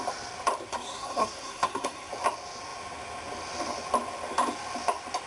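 Irregular knocks and clicks from a metal swing set frame as a small child climbs on it, about a dozen spread over several seconds.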